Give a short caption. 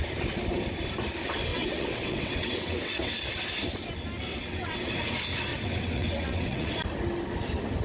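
Deccan Express passenger train running on the Bhor Ghat incline, heard from aboard. There is a steady rumble of wheels on rail with scattered knocks and clicks, and the wheels squeal in several spells, typical of flanges grinding on the ghat's curves.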